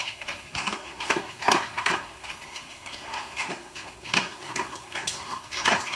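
Dog eating dry kibble from a stainless steel bowl: faint, irregular crunching and clicking, a few bites a second.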